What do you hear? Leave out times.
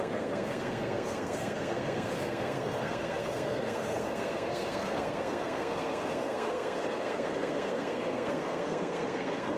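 Freight cars of a mixed manifest train rolling past close by: a loud, steady rumble of steel wheels on rail with scattered clicks and clatter from the wheels and cars.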